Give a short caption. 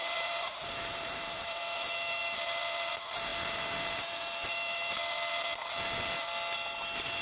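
CNC milling machine with its spindle running and an end mill cutting a metal plate: a steady whine with the hiss of cutting, and a few faint ticks.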